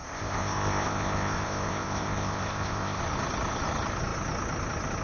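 Steady traffic noise with a vehicle engine idling as a low hum, and a faint constant high whine above it.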